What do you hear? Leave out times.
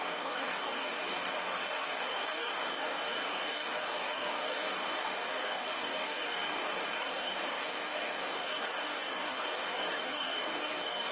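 A steady whirring hiss like a fan or household appliance running, with a few faint crunches from a Shar-Pei puppy chewing raw chicken ribs.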